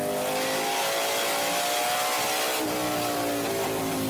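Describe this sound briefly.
A superbike revved on a stand.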